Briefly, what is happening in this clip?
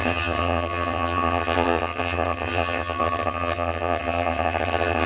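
In-car sound of a Mitsubishi Lancer Evolution rally car driven flat out on a stage. The turbocharged four-cylinder engine and gearbox climb in pitch through each gear and drop back at every shift, over heavy road and tyre rumble. A few sharp cracks cut through.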